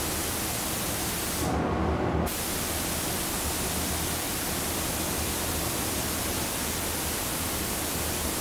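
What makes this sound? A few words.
spray gun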